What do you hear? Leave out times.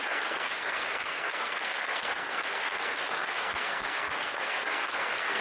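Audience applauding steadily.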